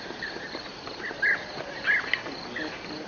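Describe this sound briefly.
Chickens feeding on grain on concrete: a few short high-pitched calls.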